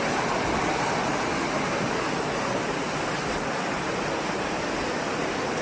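Flash floodwater rushing down a street in a fast, muddy torrent: a steady, even rush of water.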